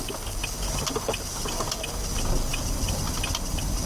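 Low road and engine rumble inside a slowly driving car, with several sharp clicks or knocks from the cabin.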